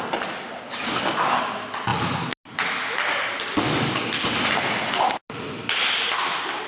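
Basketball thuds in a large hall: the ball is dribbled on the hard floor and bangs off the rim and backboard on missed dunk attempts, with voices in the room. The sound cuts out abruptly twice, briefly.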